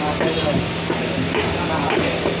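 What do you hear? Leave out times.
A cleaver chopping through fish on a wooden log block: about seven sharp, irregularly spaced knocks as the blade strikes the wood, over a steady background hiss and low hum.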